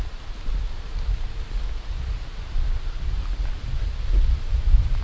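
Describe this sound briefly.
Steady hiss of light, continuous rain, with a low, uneven wind rumble on the microphone.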